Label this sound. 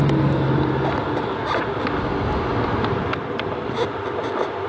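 background hum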